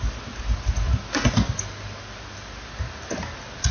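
A few separate keystrokes on a computer keyboard as code is typed, sparse and unhurried, the sharpest about one and a half seconds in and another just before the end.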